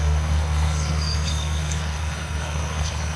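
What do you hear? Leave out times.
Black-bellied whistling-ducks calling.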